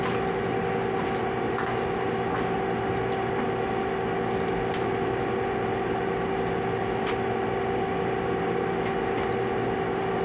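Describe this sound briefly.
Steady room hum with two constant pitched tones, like equipment or ventilation running.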